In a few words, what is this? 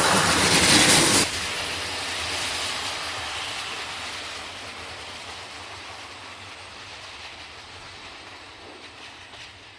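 train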